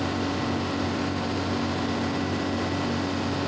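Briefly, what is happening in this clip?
Atlas 160 W wheeled excavator's diesel engine running at a steady speed, an even drone.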